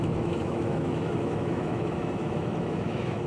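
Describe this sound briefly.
An engine running steadily, a constant mechanical drone.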